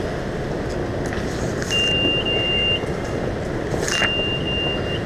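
MetroCard reader on a subway turnstile: a card swiped through the slot, then a high steady beep lasting about a second, twice. The beep is the reader rejecting a swipe made too fast or too slow.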